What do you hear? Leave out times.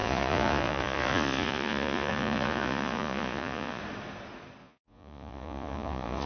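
A siren winding down in one smooth falling tone over road-traffic and vehicle noise.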